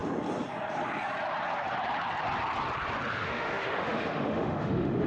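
A BAe Hawk 127 jet trainer's Adour turbofan is heard as the jet flies past overhead in a continuous jet roar. It builds to its loudest in the middle, about two to four seconds in, and stays loud.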